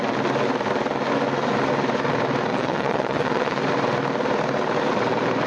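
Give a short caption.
Helicopter flying low overhead, towing a line for stringing power cables. Its rotor and engine make a loud, steady noise throughout.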